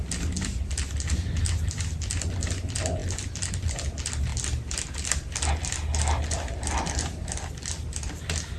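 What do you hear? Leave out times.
Forearm pressing and gliding over bare skin in deep-tissue back massage: faint, quick, irregular little clicks and crackles of skin and tissue, with a steady low hum underneath.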